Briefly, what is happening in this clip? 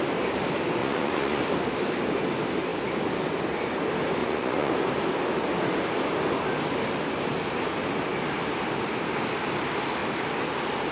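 Long electric-hauled freight train rolling along the mountain line: a steady rumble of many wagons' wheels on the rails.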